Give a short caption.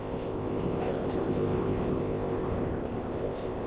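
Electric commuter train running slowly into a station platform.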